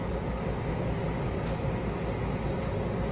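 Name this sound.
laser cutter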